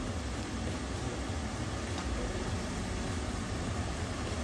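Diced potatoes frying in hot oil in a wok: a steady sizzle, over a low rumble.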